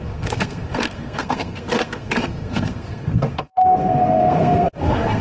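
Pliers crunching and snapping bits of hardened cement from the wall of a cement-and-fabric pot to open a hole near its base, a series of sharp cracks about two a second. Near the end, after a brief dropout, a steady high tone lasts about a second.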